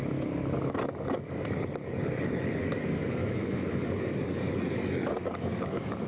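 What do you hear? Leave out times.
Motorcycle engine running while riding in traffic.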